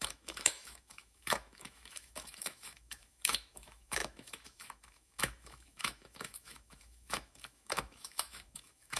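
Translucent gold glitter slime being stretched, folded and squeezed by hand, giving a quick, irregular run of sharp clicks and pops, several a second.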